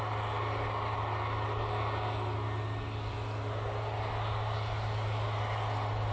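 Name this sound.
rifle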